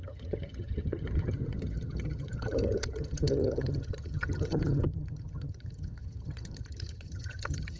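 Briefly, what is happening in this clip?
Water heard underwater through the camera: muffled sloshing and gurgling over a steady low rumble, with many small clicks and knocks.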